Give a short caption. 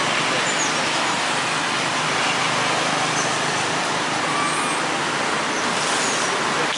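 Steady outdoor background noise with faint, short bird chirps here and there.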